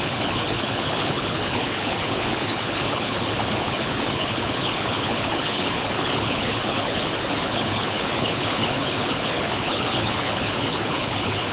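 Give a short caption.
Plasser & Theurer PM 1000 URM track formation rehabilitation machine working, its conveyors and machinery giving a steady, even din that is mostly high-pitched, with no breaks.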